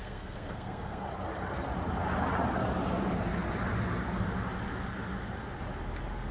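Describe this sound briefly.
Light highway traffic.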